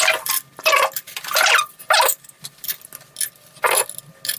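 Light, irregular clicks and scrapes of metal on metal as an oil pump is pressed onto a TDV6 diesel engine block and its bolts are started by hand, about eight short sounds at uneven gaps.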